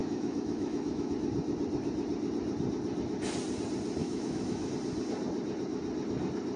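Nagoya Municipal Subway Tsurumai Line train running: a steady rumble with a low hum, and one brief sharp noise about three and a half seconds in.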